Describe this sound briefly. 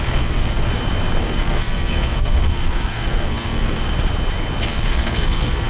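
Outdoor background noise.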